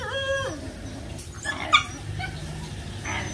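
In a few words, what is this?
dog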